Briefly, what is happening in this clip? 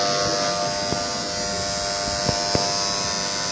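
Huron MU5 knee-type milling machine running.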